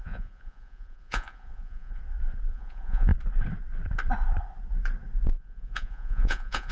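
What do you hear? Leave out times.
Paintball markers firing.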